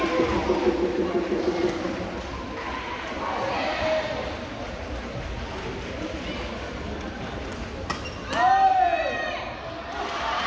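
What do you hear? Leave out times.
Voices and calls echoing in a badminton hall, with a few sharp hits from play on the courts.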